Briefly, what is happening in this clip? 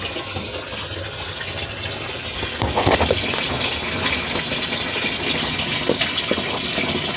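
Water gushing steadily into the tub of an LG top-load automatic washing machine during its fill stage before the wash starts, with a few short knocks.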